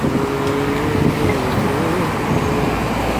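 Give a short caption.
Road traffic on a multi-lane city street: a steady wash of passing cars and tyre noise.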